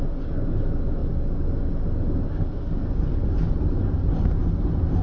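Blackpool tram running along its track, heard from inside the passenger car: a steady low rumble of wheels and running gear.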